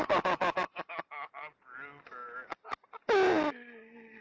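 Quick voices that the recogniser could not make into words, then about three seconds in a loud blaring sound that drops sharply in pitch and settles into a steady lower tone before fading.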